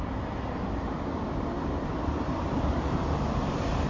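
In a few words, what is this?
traffic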